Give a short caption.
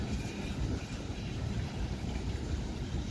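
Kansas City Southern mixed freight train's cars rolling past at steady speed: a continuous rumble of steel wheels on the rails.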